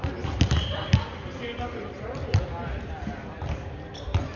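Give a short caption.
Volleyballs being hit and bouncing on a hardwood sports-hall floor: many sharp slaps and thuds at irregular intervals, echoing in the large hall.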